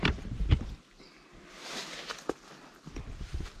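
Footsteps and rustling vegetation as someone moves through garden plants: irregular soft thumps and clicks, busiest in the first second and again near the end, with a brief rustle about two seconds in.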